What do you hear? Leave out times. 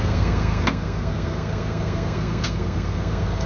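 Fishing boat's engine running steadily, with a few sharp clicks and knocks scattered through it.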